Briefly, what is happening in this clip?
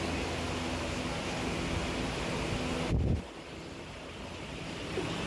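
A steady rushing noise on the phone's microphone, like air or handling noise.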